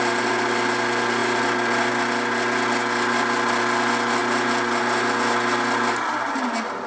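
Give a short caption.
Small benchtop metal lathe running steadily with a motor whine and hum while it drills and turns aluminium bar stock.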